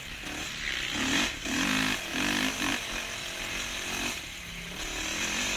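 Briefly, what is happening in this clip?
Honda TRX450R sport quad's single-cylinder four-stroke engine revving hard and backing off again and again as it is ridden around a motocross track, heard from the rider's helmet camera.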